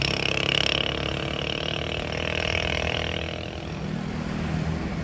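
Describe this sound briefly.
Cargo trucks and motorbikes passing on a road, their engines rumbling.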